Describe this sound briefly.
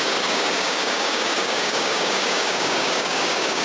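Steady rushing hiss of the Krka River waterfalls, a dense roar of water tumbling over the travertine cascades.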